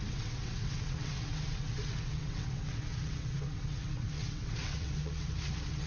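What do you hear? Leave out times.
Heavy rain and wind on a moving vehicle, heard from inside the cab over a steady low engine hum, with a few brief hissing surges.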